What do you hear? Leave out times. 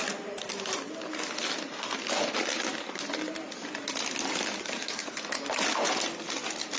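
Clear plastic packaging bag crinkling and rustling in irregular crackles as hands unwrap a glue gun from it.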